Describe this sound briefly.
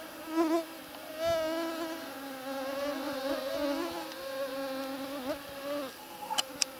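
Mosquito whining close to the microphone, a steady hum that wavers gently in pitch as it flies about.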